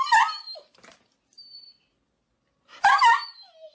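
A dog yelping twice, about three seconds apart, as a cat swats and bites at its face.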